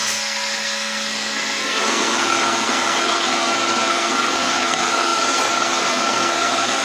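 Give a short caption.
Benchtop mini wood lathe's electric motor running steadily with a whine, turning a wooden blank.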